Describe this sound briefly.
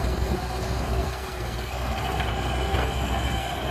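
Heavy diesel construction machinery running steadily: a low engine rumble with a steady mid-pitched whine on top.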